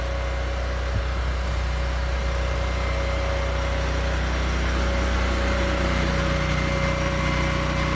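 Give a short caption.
Engine-driven welder-generator running steadily, supplying power to pre-heat the combines before they are started in the cold.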